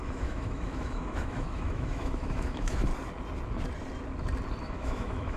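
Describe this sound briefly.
Mountain bike rolling along a dirt singletrack: a steady rumble of tyres and wind.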